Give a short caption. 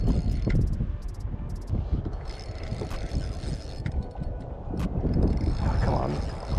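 Spinning reel being cranked, giving a mechanical ticking, while a hooked fish is played on a bent rod. Under it runs a steady low rumble.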